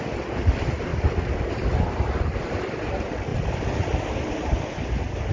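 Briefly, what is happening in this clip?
Steady wash of sea surf on a rocky shore, with wind buffeting the microphone in uneven gusts.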